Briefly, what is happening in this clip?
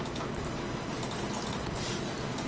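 Light, irregular clicks of a computer mouse and keyboard over a steady background hiss.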